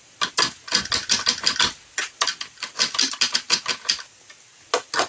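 An irregular run of light plastic clicks and taps, pausing briefly near the end: a LEGO Steve minifigure knocking against the bricks of the set as it is moved about.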